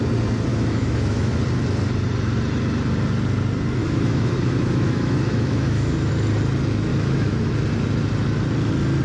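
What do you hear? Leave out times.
Quad bike (ATV) engine running loudly and fairly steadily as the quad is ridden off-road.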